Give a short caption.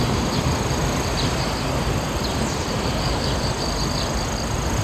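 Insects trilling steadily in high, unbroken tones over a low background rumble.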